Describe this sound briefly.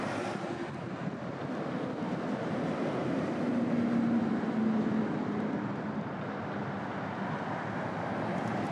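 Steady city street ambience dominated by road traffic noise, with vehicles passing.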